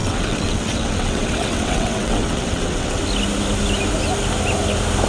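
Steady low rumble and hiss of a distant fissure eruption's lava fountain, with a few faint bird chirps about three and a half seconds in.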